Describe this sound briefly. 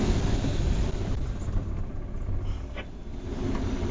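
Rushing airflow and wind rumble around the canopy of an unpowered SZD-59 Acro aerobatic glider in flight.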